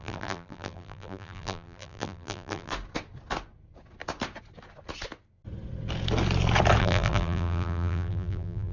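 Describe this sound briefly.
A car tyre rolling slowly over objects on concrete and crushing them.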